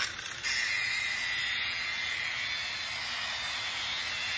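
DeWalt rotary polisher starting up at its lowest speed (600) and spinning a stiff bristle brush against a wet carpet floor mat. The motor comes up in two quick steps in the first half second, then runs as a steady high whine over the brush's scrubbing hiss.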